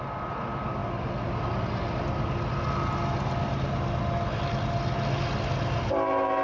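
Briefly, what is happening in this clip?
CSX Tier 4 locomotive approaching, its diesel rumble building steadily.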